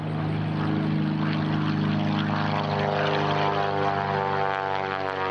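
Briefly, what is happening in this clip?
Piper PA-32R-300 Lance's six-cylinder Lycoming engine and propeller at full take-off power, accelerating down the runway and climbing out.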